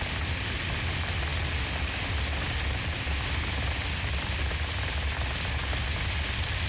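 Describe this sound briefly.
Steady, loud rush of wind buffeting a camera on the roof of a NASCAR-style stock car at racing speed, mixed with the V8 engine's drone. The wind noise largely masks the engine, so lifting off and getting back on the throttle through the corners is hard to hear.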